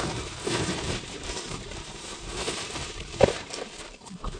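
Freshly caught fish and a cast net on the floor of a small boat: a low crinkling rustle, with one sharp knock about three and a half seconds in.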